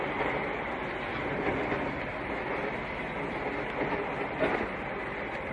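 Steady road and engine noise inside a moving truck's cab, with a continuous rattle and one brief knock about four and a half seconds in.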